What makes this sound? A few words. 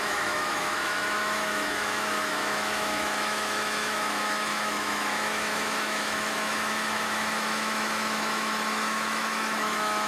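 blender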